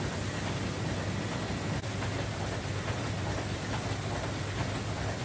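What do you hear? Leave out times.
Automated LEGO minifigure assembly machinery running.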